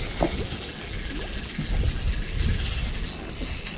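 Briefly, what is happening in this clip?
Spinning reel being cranked, its gears whirring and ratcheting as line is wound in with a trout on, on ultralight trout tackle.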